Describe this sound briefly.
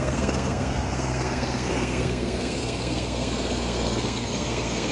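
Light helicopter running on the ground with its turbine and rotor turning: a steady high whine over a low rotor hum.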